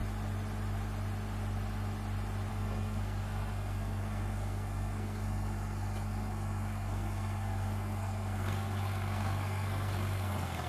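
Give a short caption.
Sonalika tractor's diesel engine idling steadily.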